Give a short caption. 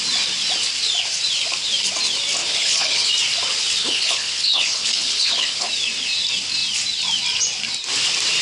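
Birds chirping: a dense, steady chatter of short falling chirps, with some lower clucking sounds and a few sharp clicks.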